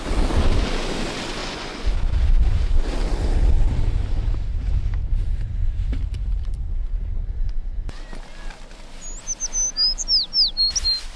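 Loud wind buffeting the microphone, with a heavy low rumble, for about eight seconds. It cuts off abruptly, and then a bird chirps a quick run of high, falling notes.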